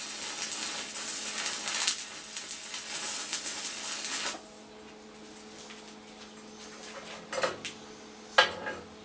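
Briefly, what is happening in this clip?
Stick (arc) welding of steel rod.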